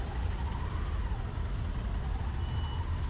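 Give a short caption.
Ride in an auto-rickshaw through city traffic: the small engine and road noise rumble steadily, and short horn beeps from surrounding vehicles sound on and off.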